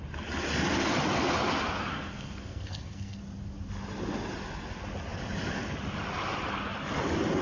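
Small waves washing in over sand at the water's edge, in two swells: a strong one about half a second in and another building near the end. Wind buffets the microphone.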